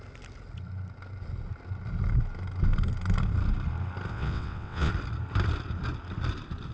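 Electric snow shovel running through wet, heavy snow: a steady motor whine over the churning of its rotor as it throws the snow, with scattered knocks. It grows louder about one and a half seconds in as it bites deeper.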